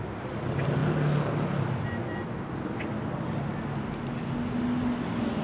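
Street traffic noise: a motor vehicle's engine running with a low hum that shifts higher in pitch in the second half, over a steady background of road noise.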